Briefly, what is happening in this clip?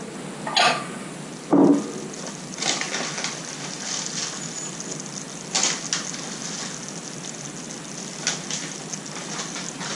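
Ceramic bowls being set down and moved on a kitchen countertop.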